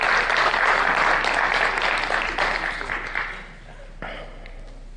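Congregation applauding, the clapping dying away about three and a half seconds in.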